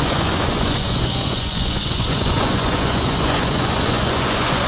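Handheld electric marble cutter with a diamond blade cutting along a granite slab: a steady, high hissing grind.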